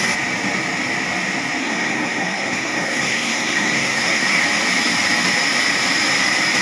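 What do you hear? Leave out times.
Large log band saw running steadily with a high whine as its blade cuts lengthwise through a big log.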